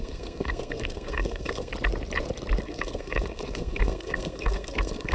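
Footsteps of a person running on concrete in a steady rhythm, heard close up. Each stride is a dull thud with a light clink of carried gear.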